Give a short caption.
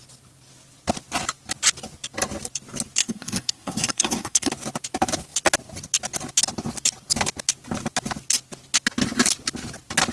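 Small clicks and clatter from a GeForce 9800 GTX+ graphics card being taken apart by hand, as a screwdriver works the metal screws and small parts and the cooler shroud rattle.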